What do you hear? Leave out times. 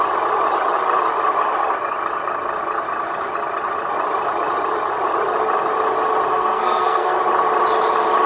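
Tamiya RC truck's onboard sound module playing a steady simulated diesel truck engine sound through its small speaker.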